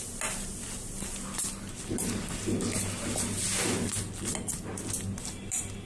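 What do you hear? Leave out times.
Thick, wet batter of ground masoor dal (red lentil) paste and chopped onions being mixed in a bowl: irregular soft squelches with a few sharp clicks scattered through, over a steady low hum.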